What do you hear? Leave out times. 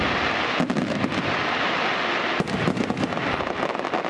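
Aerial fireworks shells bursting in quick succession, a dense, unbroken run of bangs and crackling stars.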